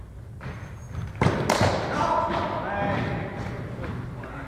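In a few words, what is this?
knock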